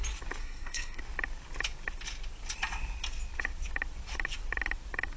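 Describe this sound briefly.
A fishing boat's motor and hull running under way with a steady low rumble, overlaid by many irregular sharp clicks and knocks.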